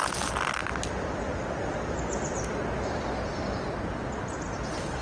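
Steady low outdoor rumble, with a short burst of crackling, scraping clicks from about a quarter second to just over half a second in, and one more click near the end.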